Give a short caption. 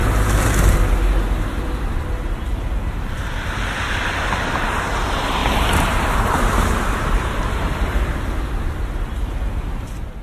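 City street traffic.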